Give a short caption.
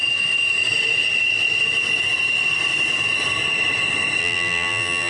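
Wheels of a passing double-stack intermodal freight train squealing steadily on a sharp curve: flange squeal, several high ringing tones over the continuous rumble of the wheels on the rails.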